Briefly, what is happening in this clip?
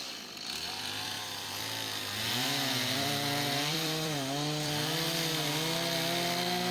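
Two-stroke chainsaw cutting through tree branches.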